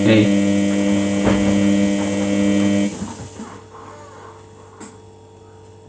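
Samsung WF80 front-loading washing machine's drum motor running with a steady whine as the drum tumbles the wash, with two brief knocks. The motor stops about three seconds in and the drum comes to rest, a pause between tumbles in the wash phase, leaving only a faint tick near the end.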